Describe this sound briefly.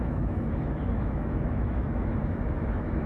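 Tugboat diesel engines running: a steady low drone with a hum that swells now and then.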